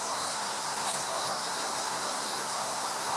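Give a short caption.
Wind rustling through tree leaves in a steady, even hiss, given artificial reverb.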